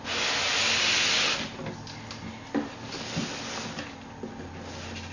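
Packing material rustling and scraping against a cardboard box as contents are pulled out of a serger's packaging: a loud rush lasting about a second and a half, a knock, then a quieter stretch of rustling.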